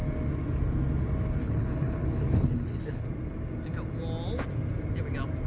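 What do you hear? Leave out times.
Road noise inside a moving car's cabin at highway speed: a steady low rumble of tyres and engine.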